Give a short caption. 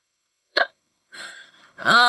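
A woman's voice.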